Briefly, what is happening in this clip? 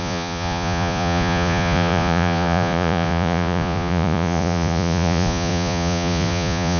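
Intermodal freight train with wagons carrying road semi-trailers rolling past, a steady loud rumble of wheels on rails.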